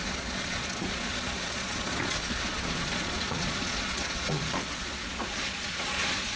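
Chilli sauce sizzling in a frying pan as deep-fried paneer cubes are slid in from a plate and stirred through with a spatula. There are a few sharp clicks of the spatula against the pan, coming more often near the end.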